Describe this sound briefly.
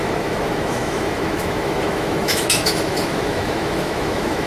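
Steady drone of a city bus in motion, heard from inside the cabin.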